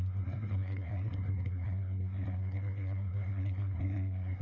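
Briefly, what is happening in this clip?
Steady loud low rumble of riding a bicycle on wet pavement, picked up by a seat-post-mounted action camera in its housing: road vibration, tyre noise and wind buffeting blend into one unbroken drone with no clear changes.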